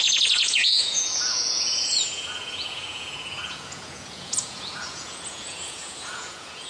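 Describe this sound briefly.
Songbirds singing in woodland.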